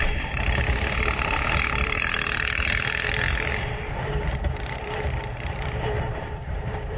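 Motorcycle engine running while riding on a rough trail, with a heavy low rumble of wind or jostling on the microphone.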